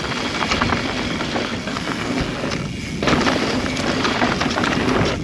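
Transition Spire mountain bike riding fast down a dirt trail: knobby tyres rolling over the ground with a steady rush of wind on the helmet microphone, and frequent short clicks and rattles from the bike, with a brief lull about three seconds in.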